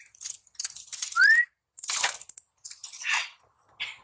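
Bicycle chain and rear derailleur rattling and clicking in short bursts as they are worked by hand. One brief rising whistle-like note comes about one and a half seconds in and is the loudest sound.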